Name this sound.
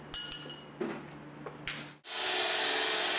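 electric motor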